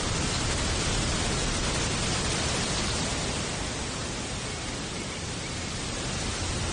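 A gust of wind rushing through the forest trees, swelling about half a second in and slowly easing off, with a low rumble of wind on the microphone.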